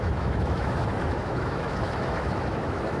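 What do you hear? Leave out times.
Outboard engines of tow boats running steadily under load as they bring a swamped center-console boat in alongside, with water rushing along the hulls and wind on the microphone.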